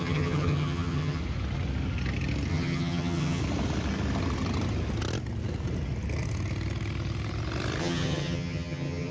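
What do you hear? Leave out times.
A slow procession of many motorcycles, a mix of cruisers and touring bikes, riding past with engines idling and pulling away; revs rise several times as individual bikes accelerate, over a steady bed of engine noise.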